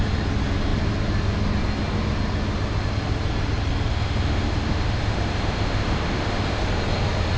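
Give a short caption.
1993 Ford F-150 SVT Lightning's 5.8-litre V8 idling steadily.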